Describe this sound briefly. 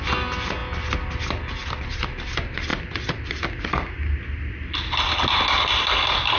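Tarot deck being shuffled by hand.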